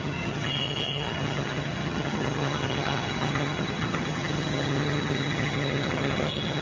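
Busy street traffic heard from a moving scooter: a steady din of motorbike and auto-rickshaw engines and road noise, with short horn beeps about half a second in and again near the end.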